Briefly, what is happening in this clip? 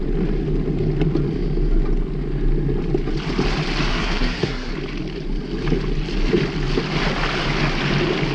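Mountain bike riding over a dirt forest trail, heard from the rider's action camera: a steady low rumble of tyres and wind on the microphone, with a few swells of hiss along the way.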